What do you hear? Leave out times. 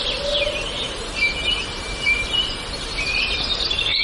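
Outdoor park ambience with songbirds chirping and trilling.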